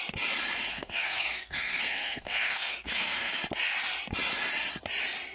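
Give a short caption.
Hand pump forcing air through a hose into a giant inflatable duck.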